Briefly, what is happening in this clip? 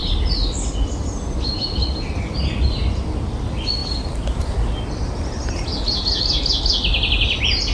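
Songbirds singing in a forest: several different chirping and trilling phrases overlapping one another without a break, over a steady low background rumble.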